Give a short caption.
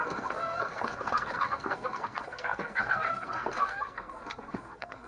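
A flock of Sonali chickens clucking and calling, many birds at once.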